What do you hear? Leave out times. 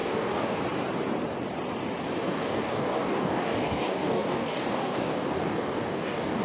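Steady rush of wind and water, with wind buffeting the microphone; no regular beat stands out.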